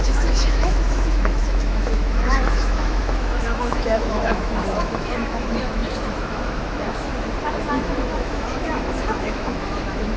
cologne, inside dom cathedral, richter window explanation
inside the dom cathedrale in the early afternoon. a guard explains the new richter window to a group of older people